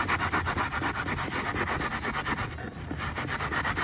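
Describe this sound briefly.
SOS steel-wool soap pad scrubbed rapidly back and forth over plastic door-sill trim wet with cleaner.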